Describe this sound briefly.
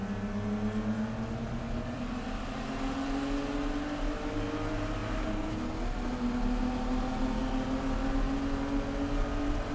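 A BMW E46 race car's straight-six engine, heard from inside the cabin, running hard in fourth gear.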